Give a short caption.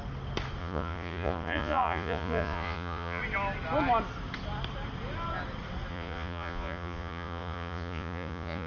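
Ballfield ambience: scattered distant shouts and calls from players, over a steady low rumble.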